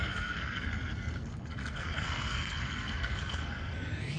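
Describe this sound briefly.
Electric motor of a radio-controlled buggy whining steadily as it drives away across a concrete floor.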